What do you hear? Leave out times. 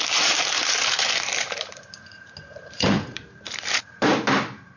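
Packaging being handled and crinkled, with a few knocks along the way.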